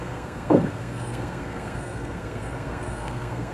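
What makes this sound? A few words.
light switch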